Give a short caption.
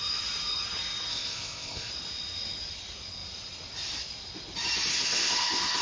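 Freight cars rolling past on a tight curve, their steel wheel flanges squealing against the rail in several high, steady tones over the rumble of the wheels.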